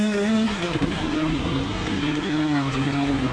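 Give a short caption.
2022 KTM 125 single-cylinder two-stroke motocross engine being ridden hard.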